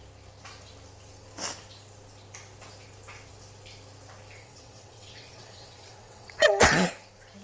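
A woman sneezes once, loudly, near the end: a short voiced 'achoo' from a head cold. A low steady hum runs underneath.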